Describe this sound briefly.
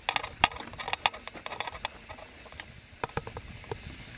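Mountain bike clattering along a rough trail: a dense, irregular run of clicks, knocks and rattles from tyres, chain and frame over a low rumble, with a few sharper knocks.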